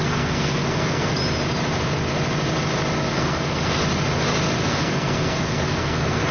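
A boat's engine running steadily under way, a constant low drone.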